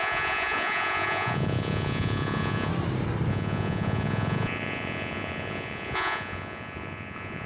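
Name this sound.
bus horn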